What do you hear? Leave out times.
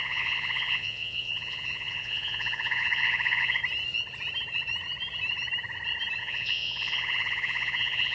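A dense spring marsh frog chorus: spring peepers making a steady, high, unbroken peeping.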